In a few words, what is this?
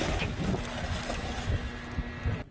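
wind noise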